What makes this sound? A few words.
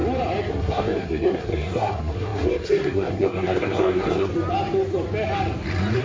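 race car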